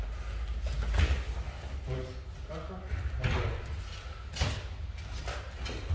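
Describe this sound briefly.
Boxing and MMA gloves landing in sparring: a handful of separate padded thuds.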